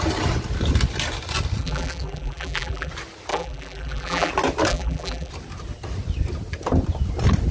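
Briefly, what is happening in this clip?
Brushing and scraping grime off the rusty metal works of an old Corona SCM typewriter, with dry scratchy strokes and small clicks.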